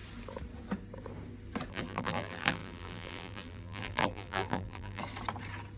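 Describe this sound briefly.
Irregular clicks, taps and rustling from knives and cardboard boxes being handled, over a steady low hum.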